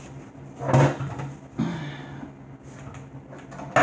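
One sharp clack about a second in, then softer knocks and a click near the end: a hard object being handled and set down on a surface.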